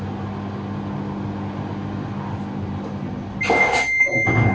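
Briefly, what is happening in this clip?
Samsung AddWash front-loading washing machine running with a steady hum.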